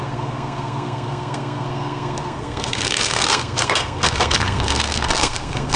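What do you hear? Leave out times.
A disposable plastic piping bag crinkling and crackling as gloved hands handle it and lift it from its steel holder.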